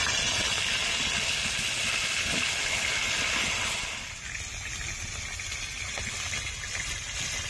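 Pieces of rohu fish frying in hot oil in a pan: a steady sizzle with a few crackles, which drops in level about halfway through.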